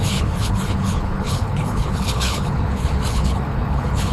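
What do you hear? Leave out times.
Flat paintbrush stroking pink paint onto paper.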